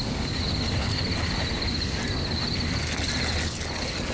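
Crickets trilling steadily in a fast pulsing chirp over a low steady rumble. A short, loud hiss cuts in at the very end.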